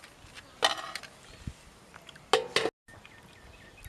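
A steel ladle clattering against stainless steel plates and pans as chicken gravy is dished out. There are two clattering knocks, one about a second in and one about two and a half seconds in; the second rings briefly.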